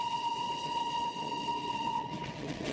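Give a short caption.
Coach of the 1855 Fairy Queen steam train running, with a steady rumble and clickety-clack of wheels over rail joints.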